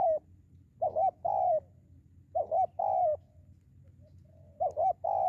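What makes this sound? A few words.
dove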